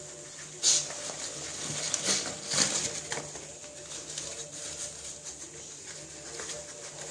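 Dog snuffling and nosing a cardboard egg carton, with a few sharp knocks and rustles from the carton, the loudest about a second in.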